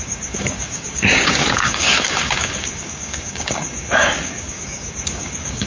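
Crickets chirping in a steady, rapidly pulsing high trill, with a few short rustles and knocks of handling, the loudest about a second in and a softer one around four seconds.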